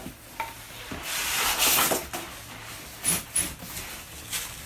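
Flat-pack desk panels sliding out of a cardboard box: a rasping scrape of board against cardboard that swells about a second in and peaks near two seconds, with a few light knocks as the panels settle on the floor.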